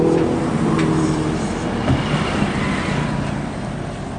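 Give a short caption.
Sumitomo 265 excavator's diesel engine running under working load.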